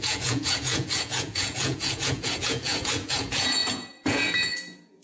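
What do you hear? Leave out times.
Hacksaw cutting through a steel door hinge clamped in a vise, in quick, even strokes.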